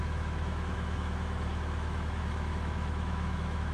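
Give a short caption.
Vehicle engine running.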